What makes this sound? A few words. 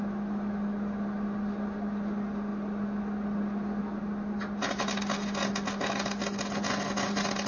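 welder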